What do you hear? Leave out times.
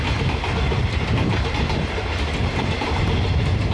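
Freight train of hopper wagons rolling steadily past.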